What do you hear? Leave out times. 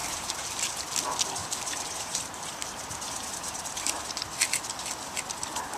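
Mute swans tearing and cropping grass with their bills: a run of crisp, irregular clicks and snips, several in quick clusters.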